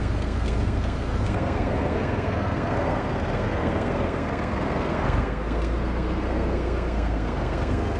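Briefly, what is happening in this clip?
A heavy engine running steadily with a low rumble.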